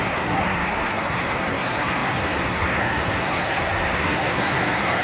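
Steady hiss of traffic, car tyres on a rain-wet road.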